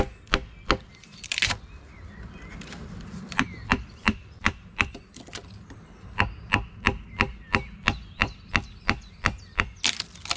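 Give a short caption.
Hand sawing through wood in quick, speeding-up strokes that stop abruptly.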